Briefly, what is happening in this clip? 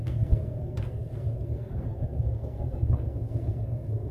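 Steady low rumble of a handheld camera being moved, with a few faint light clicks or knocks over it.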